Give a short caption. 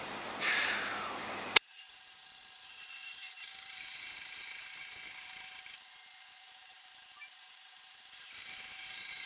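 Bandsaw cutting the old headstock ears off a wooden guitar neck blank. A few knocks of the wood being handled and positioned come first.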